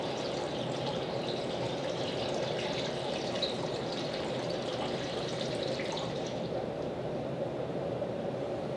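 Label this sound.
pouring water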